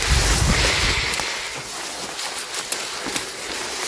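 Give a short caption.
Footsteps and clothing brushing through tall dry weeds.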